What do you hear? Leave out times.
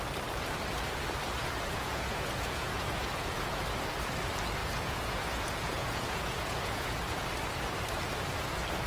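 Steady rain falling, an even hiss with individual drops ticking here and there.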